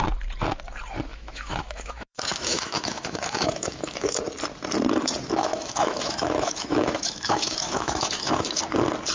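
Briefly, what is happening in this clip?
Ice bitten and chewed close to the microphone, a fast run of sharp crunches.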